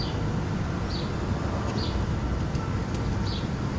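A small bird repeating a short, high chirp that falls in pitch, about once a second, over a steady low rushing noise.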